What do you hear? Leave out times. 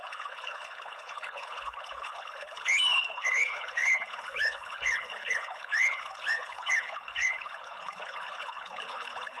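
Greater green leafbird (cucak ijo) singing in three bouts of rapid, sharp, repeated notes.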